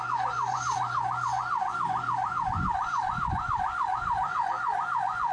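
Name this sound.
siren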